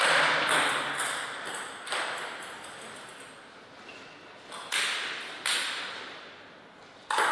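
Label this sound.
table tennis ball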